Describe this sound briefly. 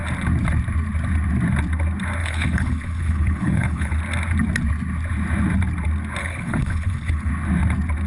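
Water rushing along the hull of a racing double scull under way, with wind buffeting the microphone: a steady rushing noise over a strong low rumble.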